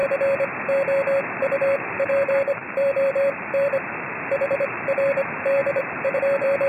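Morse code (CW): a single mid-pitched beep tone keyed on and off in short groups of dots and dashes, over the steady hiss of radio static heard through a narrow receiver passband.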